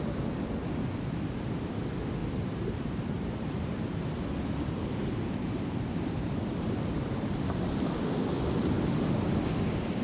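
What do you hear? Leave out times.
Loud, steady rush of whitewater rapids, heard from a kayak in the rapid, with wind buffeting the microphone.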